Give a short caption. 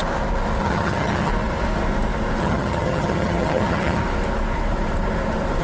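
Holden VR Commodore ute's V6 engine pulling steadily at about 2,000 rpm while cruising at 60–70 km/h, with road and tyre noise, heard inside the cabin. The engine is running on a VN automatic Commodore's engine computer in place of its stock manual one.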